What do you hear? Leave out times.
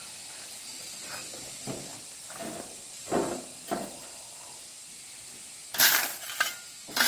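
Masonry tool work.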